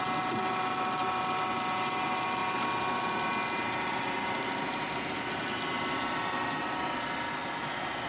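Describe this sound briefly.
Sharp 8x20 automatic cylindrical grinder running under power: a steady whine of several tones with a fine rapid ticking on top.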